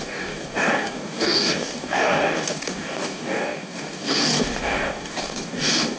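A person breathing hard from exertion: a run of loud, rough breaths at uneven gaps of about half a second to a second and a half.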